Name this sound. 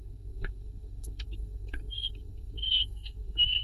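chirping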